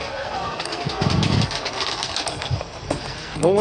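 Nissan Silvia drift cars' engines heard faintly through the event broadcast, with a short, louder burst a little over a second in.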